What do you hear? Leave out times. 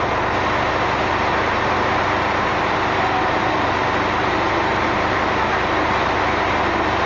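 KiHa 201 series diesel railcar idling at the platform, a steady diesel engine hum.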